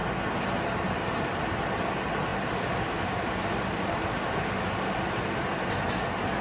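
Steady industrial machinery noise: an even whir with a low hum underneath, unchanging throughout.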